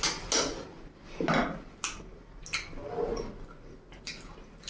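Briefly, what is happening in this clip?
Close-miked eating sounds: a man chewing and sucking on curried chicken feet.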